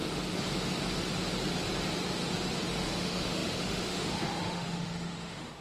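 PP hollow corrugated sheet extrusion line running: a steady machine hum with a constant low drone under an even hiss, fading noticeably near the end.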